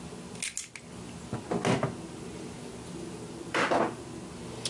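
Scattered sharp clicks and knocks, about five of them, from parts or tools being handled during work on the hoses, the loudest about four seconds in.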